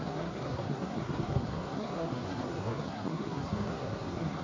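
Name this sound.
surf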